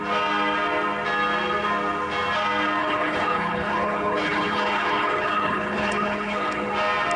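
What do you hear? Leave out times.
Church bells pealing together, their strokes overlapping in a continuous ringing of many tones.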